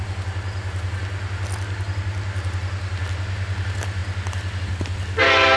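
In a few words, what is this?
train horn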